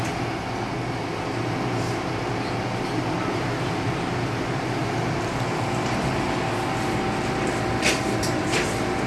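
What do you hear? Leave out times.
Hong Kong MTR M-Train electric multiple unit heard from inside the car as it pulls out of the station and gathers speed.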